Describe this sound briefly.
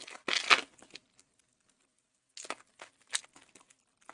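A foil trading-card booster pack being torn open, the wrapper crinkling and ripping.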